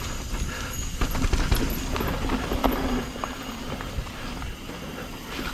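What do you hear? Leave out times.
Yeti SB150 mountain bike riding down a dirt trail: tyres rolling over rough ground with a steady low rumble and frequent rattling knocks and clicks from the bike.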